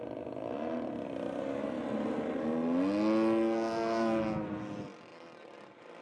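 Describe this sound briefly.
DLE-35RA single-cylinder two-stroke gas engine and propeller of a 75-inch Extra 330 LT radio-control aerobatic plane, its pitch rising and falling with throttle and as the plane passes.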